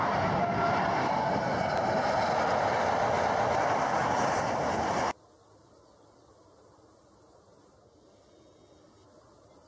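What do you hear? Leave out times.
Jet aircraft passing overhead: a loud rush with a slowly falling engine whine, growing louder.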